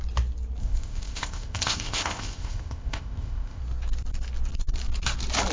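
Foil trading-card pack wrappers crinkling and tearing as packs are ripped open and cards handled, a run of short crackles over a steady low hum.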